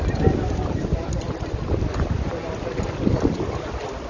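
Wind buffeting the microphone in a steady low rumble, with the voices of passers-by in the background.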